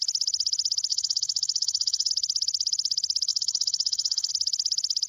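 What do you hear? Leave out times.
Belalang kecek (a katydid) stridulating.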